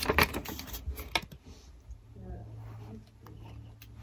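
A small paper sticky note being handled and folded close to the microphone: a quick run of clicks and rustles in the first second and a half, then only a faint steady low hum.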